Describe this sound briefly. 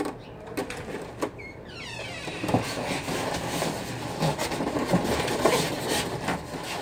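Foam packing and a cardboard box being handled.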